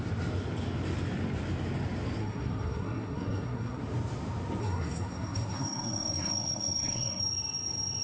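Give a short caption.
Railhead treatment train of tank wagons hauled by Class 73 electro-diesel locomotives running through a station: heavy rumble and clicking of wheels over the rail joints.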